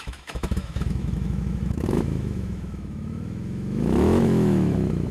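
Motorcycle engine running with an uneven beat at idle, then revved once about three and a half seconds in, its pitch rising and falling back.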